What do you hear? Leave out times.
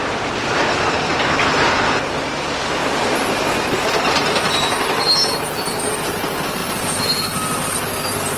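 Heavy diesel dump truck running at a construction site.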